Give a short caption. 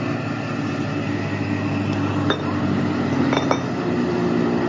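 Steady hum of running workshop machinery with several level tones.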